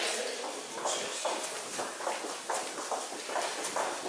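Footsteps of several people walking briskly on a hard corridor floor: sharp heel clicks, about two to three a second.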